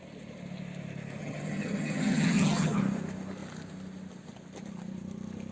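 A motor vehicle's engine running with a steady low hum. It grows louder to a peak about halfway through, then eases off.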